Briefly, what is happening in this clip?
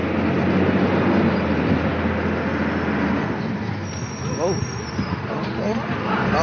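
Open-sided tour trolley driving.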